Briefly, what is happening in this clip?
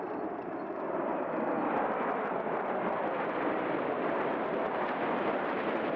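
Jet engines of a close formation of MiG-29 and Su-27 fighter jets flying over.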